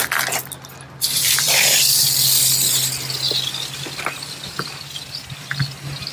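Water hissing from a garden hose spray wand onto potted plants: the spray comes in about a second in and fades away over the next few seconds. A few light handling clicks come just before it.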